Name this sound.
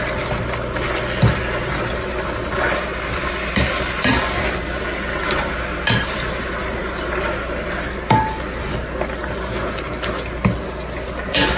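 stirring pan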